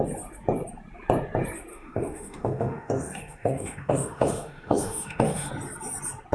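Pen writing on a board: a quick, uneven run of short, faint scratches and taps, several a second, as letters and numbers are written.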